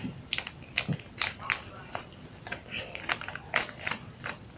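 A sheet of paper being folded and creased by hand: faint, irregular crackles and crinkles, a few each second.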